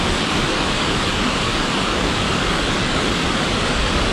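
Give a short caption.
Creek water rushing steadily, an even hiss with no breaks.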